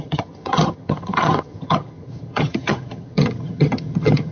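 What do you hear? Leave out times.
Brown eggs set one by one into a plastic egg tray, the shells clicking and tapping against the plastic in quick, irregular taps.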